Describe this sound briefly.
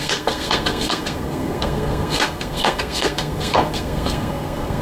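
A deck of cards being shuffled by hand.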